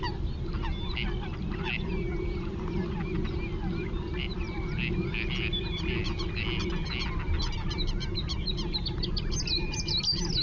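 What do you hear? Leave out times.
Small songbirds singing rapid, chirping phrases in three loud bursts.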